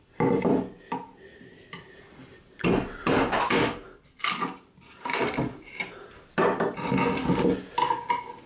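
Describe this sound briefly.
Melamine-faced chipboard mould walls being pried and knocked off a cast resin-and-wood block with a thin metal tool, giving irregular clattering knocks and scraping. Removed boards are set down on the wooden bench.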